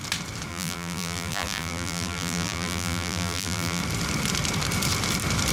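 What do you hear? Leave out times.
Crackling fire fading in: scattered sharp pops and crackles over a low rumbling hiss, growing steadily louder.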